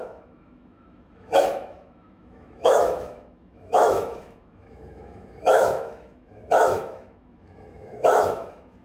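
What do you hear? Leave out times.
An adult Rottweiler barking.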